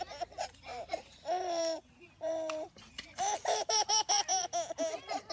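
Baby laughing in rapid bursts, several short laughs a second, broken in the middle by two longer drawn-out squeals.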